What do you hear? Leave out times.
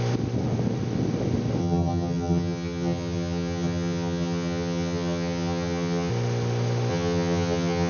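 A small boat's outboard motor running steadily at cruising speed, a constant drone.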